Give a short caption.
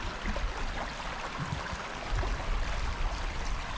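Mountain beck cascading over rocks.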